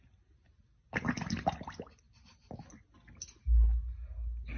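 A large dog lapping and slurping water from a stainless steel bowl in irregular splashy bursts, with a low rumble through the second half.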